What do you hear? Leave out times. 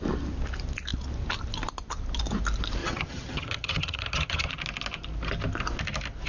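Close-up chewing of Haribo mini gummy bears, wet and squishy, mixed with the clicking of mechanical keyboard keys on brown switches.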